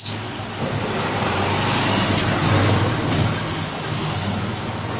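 A motor vehicle passing by, its engine hum and road noise building to a peak about halfway and then fading. A short, loud, high bird chirp sounds right at the start.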